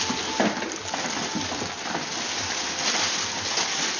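Thin plastic bags rustling and crinkling as they are handled and pulled open, an irregular crackle.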